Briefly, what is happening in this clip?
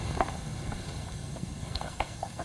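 Metal drapery pins being hooked onto curtain rod rings: irregular small clicks and ticks.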